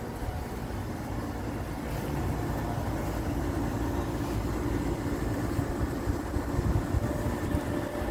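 Outdoor air-conditioner condenser unit running: a steady mechanical hum over a low rumble, growing louder from about two seconds in.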